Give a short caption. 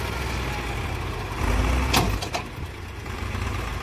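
Tractor engine running while its tipping trolley dumps a load of wet soil, with clods knocking and thudding down.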